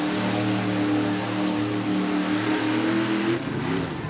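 Jeep's engine held at high revs as it drives through a mud pit, one steady high note over the hiss of flung mud. About three and a half seconds in, the note breaks up and drops away.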